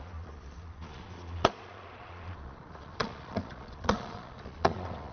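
Plastic push-in retainer clips snapping into the Acura TL's plastic upper radiator cover as it is pressed into place by hand. About five sharp clicks are heard, the loudest about one and a half seconds in, over a low steady hum.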